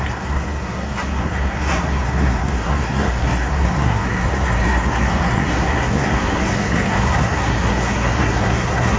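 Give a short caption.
CSX diesel-electric freight locomotives passing close by at the head of an autorack train.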